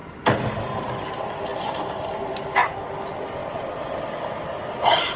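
A click, then a film trailer's soundtrack playing at low level: a steady noisy ambience with a short sharp sound about two and a half seconds in and a louder short one near the end.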